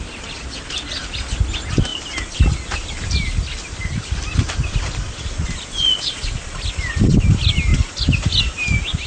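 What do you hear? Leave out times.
Small birds chirping in many short, quick calls throughout.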